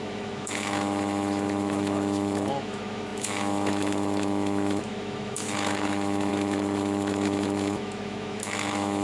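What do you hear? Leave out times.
Large 8 kV, 375 mA neon sign transformer, run at full power with its current-limiting shunt removed, drawing a long high-voltage arc that gives a loud mains buzz. The arc breaks and re-strikes about a dozen times, the buzz dropping out briefly and coming straight back each time.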